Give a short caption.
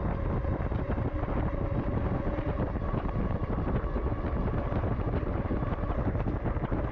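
Wind buffeting an action camera's microphone while riding a 750-watt electric bike, with a steady whine from the bike's motor and fat tyres running on tarmac underneath.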